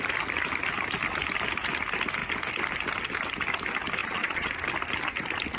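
Audience applauding: a dense, steady patter of many hands clapping that eases slightly near the end.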